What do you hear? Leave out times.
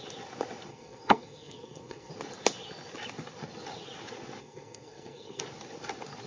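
Birds calling outdoors.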